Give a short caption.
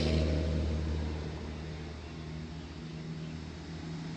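A vehicle passing by.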